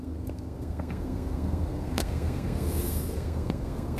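Steady low outdoor background rumble, with a man drawing on a cigar and softly exhaling the smoke, and a faint click about two seconds in.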